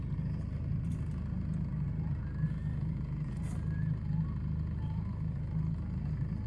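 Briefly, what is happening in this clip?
Boat engine idling steadily, a low even hum, with a few faint clicks from the crab trap being handled.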